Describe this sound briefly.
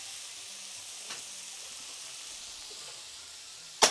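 Sliced pork belly sizzling in a frying pan over a gas burner, a steady hiss.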